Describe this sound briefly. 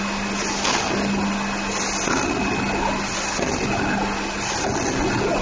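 Automatic bottle screen printing machine running.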